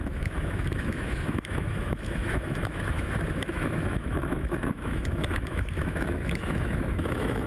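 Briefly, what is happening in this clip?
Dogsled runners sliding over packed snow with wind on the sled-mounted camera's microphone: a steady rushing hiss with faint irregular rattles.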